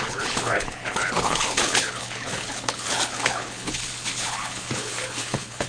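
Clear plastic shrink wrap being torn and peeled off a cardboard box, faint crinkling and crackling.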